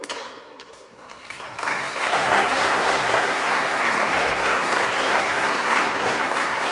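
Audience applauding: a few scattered claps at first, swelling into full, steady applause after about two seconds and dying away near the end.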